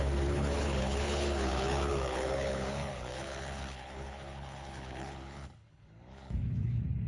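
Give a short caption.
Big-tire mud racing vehicle's engine running at high revs.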